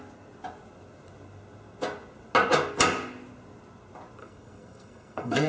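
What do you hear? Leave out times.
Sharp metal clinks from a T-handle tap wrench and 1/8-inch pipe tap being turned by hand into a generator gas tank's fitting hole.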